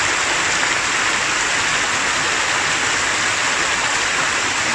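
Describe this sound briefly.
The shallow upper Noguera Pallaresa river running over a rocky, stony bed: a steady, even rush and babble of water, mostly hiss-like and fairly high in pitch, with no change in level.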